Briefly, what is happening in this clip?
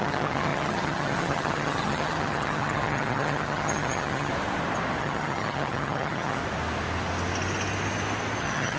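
Steady urban road traffic noise: a constant hum of passing vehicles.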